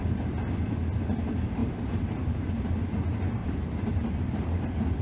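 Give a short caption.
A train of empty freight wagons rolling past on the track, a steady rumble of wheels on rail.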